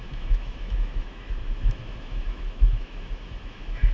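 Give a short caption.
Whitewater rapid rushing steadily nearby.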